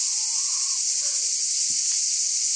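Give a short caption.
Steady high-pitched chorus of insects in the summer trees.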